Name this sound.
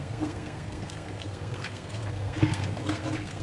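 pouring broth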